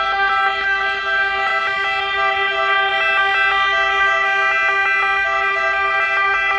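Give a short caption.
Several fire engines sounding their horns together in one long, unbroken chord of steady pitches, a salute for a fallen firefighter, with a crowd applauding over it.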